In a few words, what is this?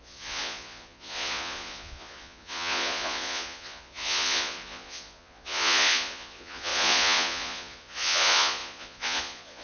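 broom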